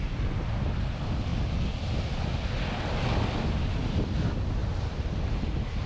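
Strong wind buffeting the microphone over the steady wash of sea surf against shore rocks, with a wave surging up a little louder about halfway through.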